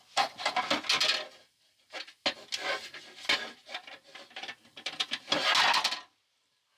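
Hard plastic parts of a vintage Snake Mountain toy playset being handled and set on a tabletop: irregular clicks, knocks and rubbing, with a sharp knock about three and a half seconds in.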